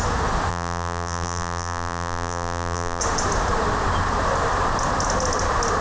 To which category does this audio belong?
Soundscapes > Nature